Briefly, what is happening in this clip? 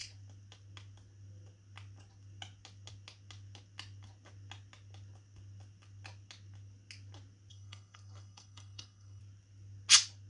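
Budgerigars chattering softly in a few short bursts.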